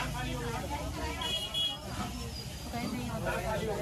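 Indistinct voices talking over a steady low rumble of traffic, with a short high toot about one and a half seconds in.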